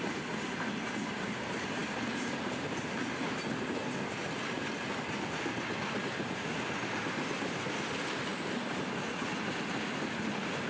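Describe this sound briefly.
Freight train of gondola wagons and tank cars passing close by: a steady, loud noise of steel wheels running on the rails.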